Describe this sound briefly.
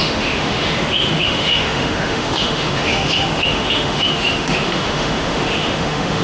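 Small birds chirping in many quick, short, high notes.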